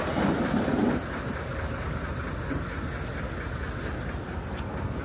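An engine running steadily at low revs, a low even rumble, with some indistinct voices in the first second.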